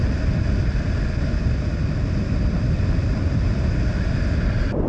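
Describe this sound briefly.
Airflow over a hang glider in flight buffeting the camera microphone.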